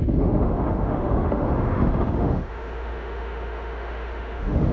a, Cl., Medellín, Antioquia, Colombia - Ambiente Ducto de Ventilación
Información Geoespacial
(latitud: 6.234335, longitud: -75.584978)
Ventilación Edificio Ocarinas
Descripción
Sonido Tónico: Ducto Ventilando
Señal Sonora: Cambios de Frecuencia en la Ventilación
Micrófono dinámico (celular)
Altura: 2,25 m
Duración: 3:02
Luis Miguel Henao
Daniel Zuluaga
Valle de Aburrá, Antioquia, Colombia, October 2021